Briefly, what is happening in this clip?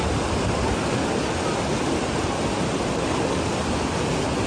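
Elbow River rapids rushing over rocks: a loud, steady rush of churning white water.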